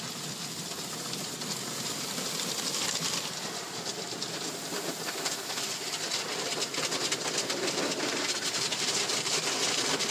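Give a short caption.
Automatic tunnel car wash heard from inside the car's cabin.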